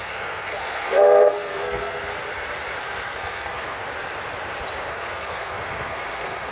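Steam locomotive whistle giving one short blast about half a second in, over the steady sound of the passing steam train.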